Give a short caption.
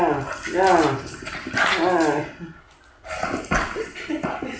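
A small dog whining and yelping in play, about five short cries that rise and fall in pitch.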